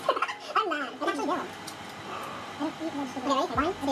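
A few people's voices in light laughter and indistinct chatter, with another laugh near the end.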